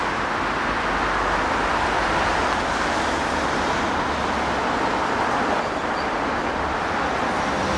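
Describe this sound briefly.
Steady road traffic, cars and vans passing, on a road alongside a tram line.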